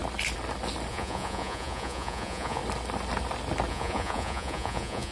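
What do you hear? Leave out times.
Blue crab doenjang stew bubbling at a steady rolling boil in a stainless steel pot.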